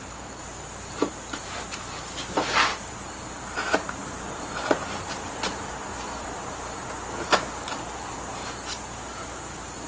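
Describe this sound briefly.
A half-inch carving gouge pushed by hand into soft Alaskan yellow cedar, cutting the background and prying out chips. It makes irregular short cuts and clicks, about a dozen.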